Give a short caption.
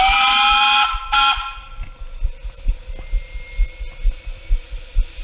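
Steam whistle of the 15-inch-gauge Pacific locomotive Green Goddess, heard from its cab.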